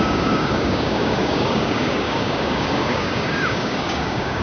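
Ocean surf and wind, a steady wash of noise.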